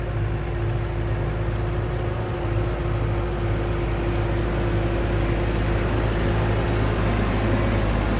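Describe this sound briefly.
New Holland T4.100 tractor's diesel engine pulling a five-shank chisel plow, with crackling from the shanks tearing through soil and corn stalks.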